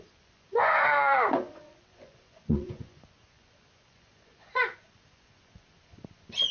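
A child's voice wailing, falling in pitch, then a single loud thump. After that comes a short yelp and a long, high-pitched squeal near the end.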